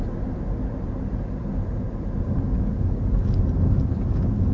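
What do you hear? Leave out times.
Engine and tyre rumble of a moving car heard from inside its cabin, a low steady sound that swells and eases with the driving.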